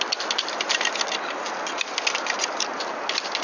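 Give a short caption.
Split bamboo strips clicking and snapping against each other in quick, irregular runs as a basket is woven by hand, over a steady background rush.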